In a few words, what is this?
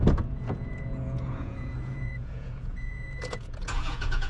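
pickup truck engine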